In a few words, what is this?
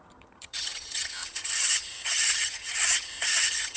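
servo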